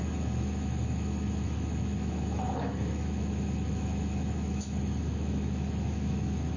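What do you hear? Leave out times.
Drilling rig machinery running with a steady, loud engine drone.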